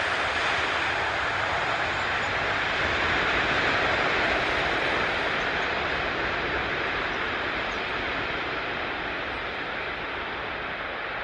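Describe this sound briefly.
Boeing 737-800's CFM56-7B jet engines landing and rolling past.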